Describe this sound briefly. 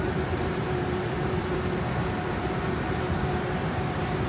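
Steady supermarket ambience.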